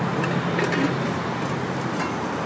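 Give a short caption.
Steady roadside traffic noise, with a few light clinks of a serving ladle against steel pots.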